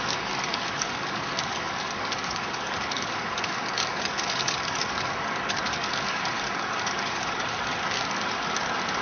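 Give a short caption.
Outdoor ambience in heavy, wet snowfall: a steady hiss with a few faint scattered ticks.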